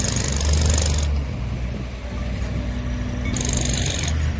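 Diesel engine of construction machinery running steadily at a roadworks site. A high hissing noise comes over it for about the first second and again briefly near the end.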